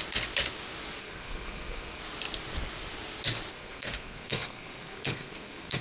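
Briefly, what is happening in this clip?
Keys pressed on a computer keyboard.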